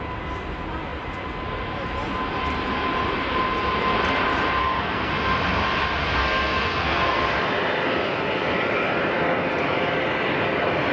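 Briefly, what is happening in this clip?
Jet engines of a Boeing 777 at takeoff power during its takeoff roll and liftoff, a steady roar that grows louder.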